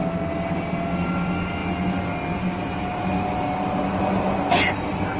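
Odakyu 3000 series electric train running, heard from inside the car: its Mitsubishi IGBT VVVF inverter and fully enclosed MB-5123 traction motors give a steady whine whose tones slowly rise in pitch, over the hum of wheels on rail. About three-quarters of the way through there is one brief sharp clack.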